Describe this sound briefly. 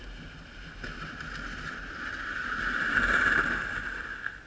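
Plastic ice-fishing sled and a person sliding down a snowy slope.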